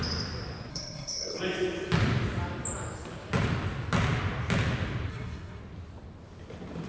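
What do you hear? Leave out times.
Basketball bouncing on a hardwood gym floor, with sneakers squeaking and players and spectators calling out, echoing in a large gym.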